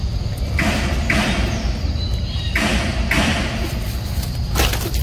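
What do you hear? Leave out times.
Scattered rustles in forest undergrowth, coming in pairs.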